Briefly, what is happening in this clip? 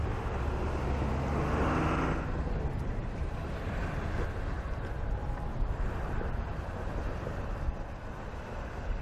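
Steady low rumble of a freight train's diesel locomotives pulling away.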